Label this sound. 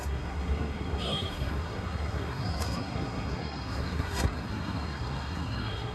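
traffic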